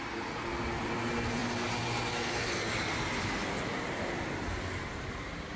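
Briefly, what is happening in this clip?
A motor vehicle drives past on the street.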